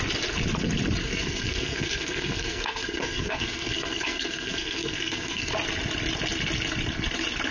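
Steady hiss of running water, with a few sharp knocks about three seconds in from cassava roots being peeled.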